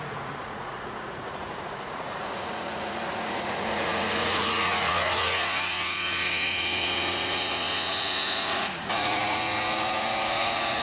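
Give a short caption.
Road traffic passing close by.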